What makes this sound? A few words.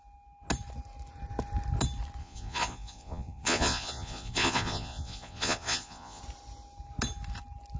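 pick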